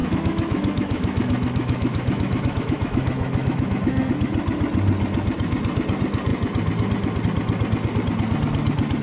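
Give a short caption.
Engine of a small wooden motor boat running steadily underway, a fast, even pulse of exhaust beats.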